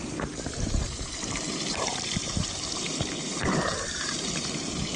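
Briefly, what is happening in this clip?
Whole fish frying in hot oil in a metal wok on a portable burner, sizzling steadily, with oil ladled over them.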